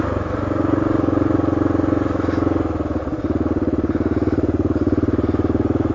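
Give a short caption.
Single-cylinder dual-sport motorcycle engine running steadily along a dirt trail.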